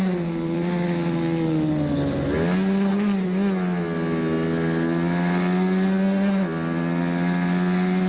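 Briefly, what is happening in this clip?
Racing minibike engine heard from onboard, running hard at about 8,000 to 11,000 rpm. Its pitch holds high on the straights, drops each time the bike slows for a corner, and climbs again as it accelerates out, several times over.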